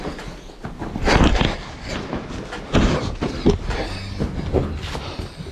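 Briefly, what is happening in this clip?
Cattle being crowded through a pen and chute.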